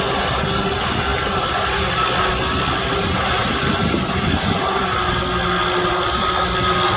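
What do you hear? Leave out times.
Kubota M6040SU tractor's four-cylinder diesel engine running steadily under load while plowing mud, with a faint steady whine above the engine note.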